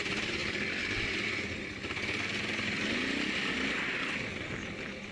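Single-cylinder Honda 650 enduro motorcycle running under way off-road, heard from the rider's own bike-mounted microphone as a steady engine and wind rush. It eases off slightly about four and a half seconds in.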